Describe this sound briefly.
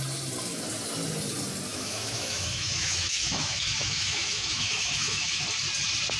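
Steady hiss of running water.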